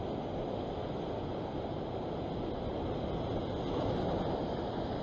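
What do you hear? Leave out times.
Ocean surf washing against rocks, with wind buffeting the microphone.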